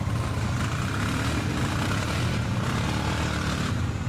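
ATV engine running, its revs rising and falling, and the sound changes abruptly about four seconds in.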